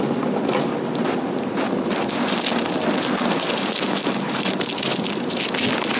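Waxed paper and aluminium-foil layers of an old paper capacitor's wound element crackling and rustling as they are peeled apart by hand. It is faint at first, with a few light ticks, and becomes a dense crackle from about two seconds in.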